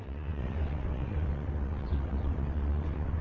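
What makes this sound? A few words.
wind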